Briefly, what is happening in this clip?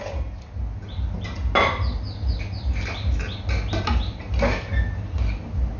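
Chopsticks and spoons clinking and scraping against ceramic bowls and plates as people eat, in irregular short knocks, over a steady low rumble.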